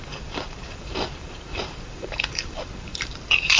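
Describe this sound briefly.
Lay's potato chips being bitten and chewed.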